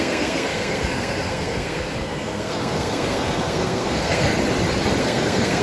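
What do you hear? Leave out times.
Small waves breaking and washing up a sandy shore, with wind buffeting the microphone.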